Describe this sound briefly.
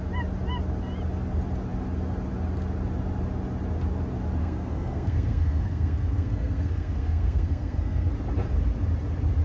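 Road and engine rumble inside a moving car's cabin.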